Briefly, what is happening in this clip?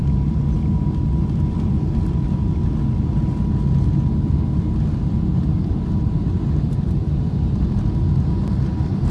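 Boeing 777-300 twin jet engines at takeoff thrust, heard from inside the cabin over the wing: a loud, steady deep rumble with a thin steady whine through the takeoff roll, liftoff and initial climb.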